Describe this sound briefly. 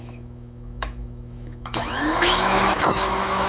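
Mini bead-drilling machine's small electric motor running while drilling the centre hole in a 20 mm wooden bead.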